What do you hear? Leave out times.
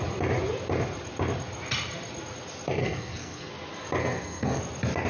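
Meat cleaver chopping beef into cubes on a wooden log chopping block: irregular sharp knocks, some coming in quick runs of two or three.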